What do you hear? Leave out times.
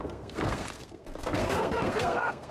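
Heavy exchange of automatic rifle fire: rapid shots in long overlapping bursts, with only brief lulls.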